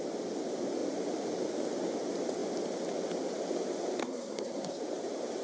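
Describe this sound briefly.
Steady rain on the eagle nest and surrounding trees, heard through the nest-cam microphone as an even hiss with a few scattered faint ticks of drops.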